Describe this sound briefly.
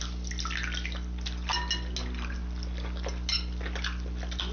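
Hands and a wet cloth splashing and sloshing in a glass bowl of soapy water, with drips as the cloth is lifted and wrung out.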